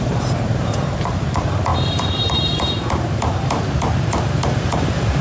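Steel cleaver chopping roast pork on a thick round wooden chopping block, dicing the meat with even strikes about three a second.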